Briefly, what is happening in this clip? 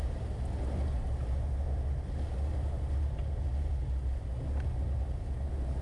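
Steady low rumble of a vehicle driving on a paved road, heard from inside the cabin: engine and tyre noise with no change in pace.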